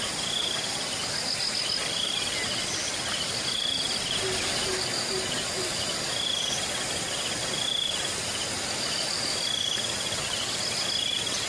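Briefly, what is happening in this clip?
Insects chirping.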